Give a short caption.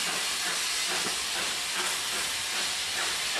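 Steam locomotive pulling away with a train, its exhaust chuffing at a steady beat over a continuous steam hiss, while the coaches roll past.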